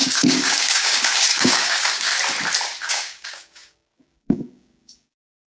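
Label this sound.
paper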